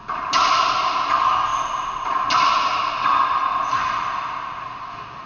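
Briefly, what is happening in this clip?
Racquetball rally.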